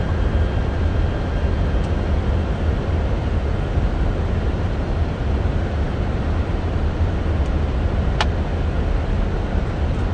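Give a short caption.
Steady flight-deck noise of a Boeing 747-400 on approach: a constant low rumble of airflow and engines.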